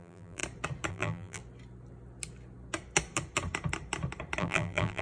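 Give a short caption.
Plastic chopsticks whisking a thin crepe batter in a glass bowl, tapping rapidly against the glass.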